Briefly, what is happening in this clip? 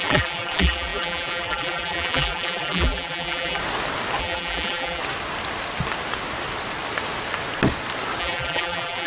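A billhook chopping into a thin wooden stick: about twenty sharp, separate strikes, some single and some in quick runs of two to four, over a steady hiss.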